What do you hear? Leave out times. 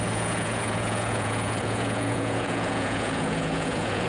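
Helicopter flying past.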